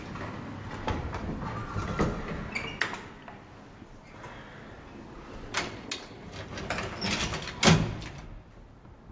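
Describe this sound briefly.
Landing door and sliding metal bar gate of a vintage gated elevator being opened and shut: handling clicks, knocks and metal rattles.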